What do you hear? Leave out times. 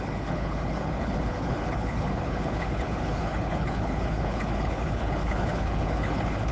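Mahindra Balkar combine harvester running under load as it cuts standing rice: a steady engine and machinery drone with a steady whine, growing gradually louder as it comes closer.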